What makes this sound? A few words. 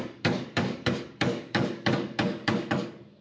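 hammer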